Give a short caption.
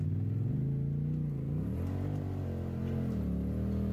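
Side-by-side UTV engine revving up and down over and over under load as it climbs a rock ledge.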